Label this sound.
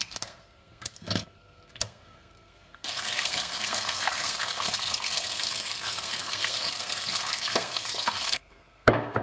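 kitchen tap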